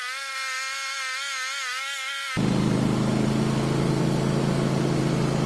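Band sawmill running and sawing through a hard ash log on an old, resharpened blade. About two and a half seconds in, the steady whining hum changes abruptly to a denser rushing noise over a low hum.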